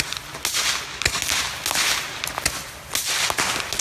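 Fireworks going off: about ten sharp bangs at an irregular pace, two or three a second, with faint crackling between them.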